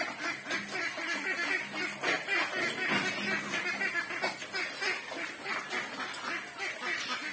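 Duroc pig feeding with its head down, making rapid, rhythmic short grunts and chomping noises, about three or four a second.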